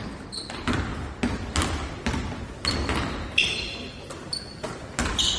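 A basketball bouncing and being passed and caught on a hardwood gym floor, a sharp thud every half second or so at an uneven pace, with short sneaker squeaks in between.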